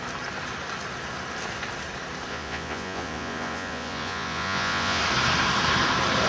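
Steady hiss of rain, with a few faint clicks about two and a half seconds in; the hiss grows louder about four and a half seconds in.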